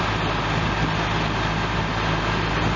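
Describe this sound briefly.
International DT466 7.6 L inline-six turbo diesel in a 1996 International 4900 dump truck, running steadily with a thin high whine over the engine note.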